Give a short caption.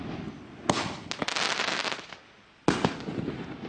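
Consumer fireworks cake firing 2-inch aerial shells.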